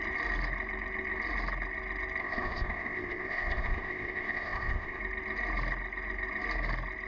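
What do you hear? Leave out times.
Engine-driven homemade firewood cutting machine running steadily under load.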